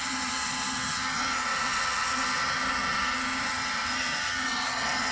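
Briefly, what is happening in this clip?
Cordless Wahl 5-in-1 pet clipper running steadily with an even electric whine while its blade, set to 10, skims up through the hair under a dog's eyes.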